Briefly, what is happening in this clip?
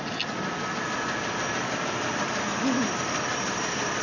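Steady hum of a vehicle engine idling.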